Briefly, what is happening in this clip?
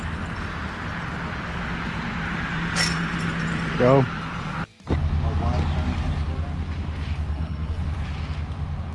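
Discs striking the metal chains of a disc golf basket.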